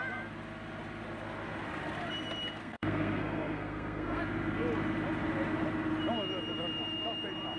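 Wheeled hydraulic excavator's diesel engine running steadily under load as it works, with people talking over it. The sound drops out for an instant about two and a half seconds in, at a cut.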